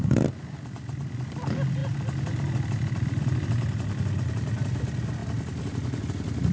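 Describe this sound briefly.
Sport quad (ATV) engines revving up and down as the quads ride across dirt.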